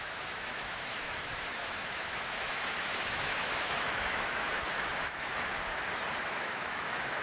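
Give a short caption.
Steady rain falling in a gusty wind, an even dense hiss throughout.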